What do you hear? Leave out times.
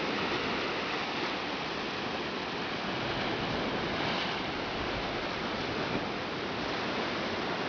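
Ocean surf churning and breaking against a rocky cliff below, a steady wash of water noise that swells a few times as waves hit.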